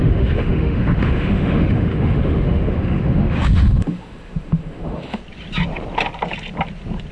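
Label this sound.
wind noise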